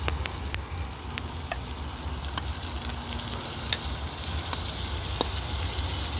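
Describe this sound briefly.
Wood fire burning in a small metal camp stove, crackling with scattered sharp pops, under a pot of food sizzling as it fries.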